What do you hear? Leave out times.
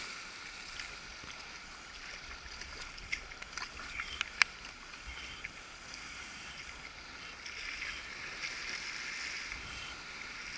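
Water rushing and splashing past a sea kayak's hull as it surfs a flood-tide standing wave.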